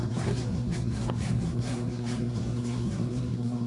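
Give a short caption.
A grey pad scrubbed back and forth over the leather upper of a Prada loafer.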